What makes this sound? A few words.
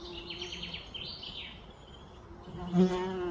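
insect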